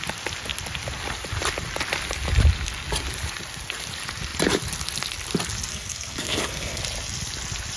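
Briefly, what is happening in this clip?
Chicken pieces frying and sizzling in a large metal pan over a fire, with a metal spoon scraping and clicking against the pan as they are stirred.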